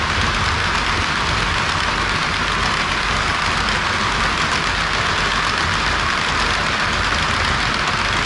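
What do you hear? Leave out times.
HO-scale model trains, a KiHa 40 railcar and a long rake of tank wagons, rolling over plastic-roadbed sectional track.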